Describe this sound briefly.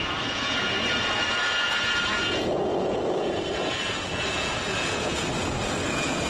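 Airbus A319's two CFM56-5B turbofan engines at takeoff thrust during the takeoff roll: a steady jet roar with a whine of high steady tones, growing louder as the airliner accelerates.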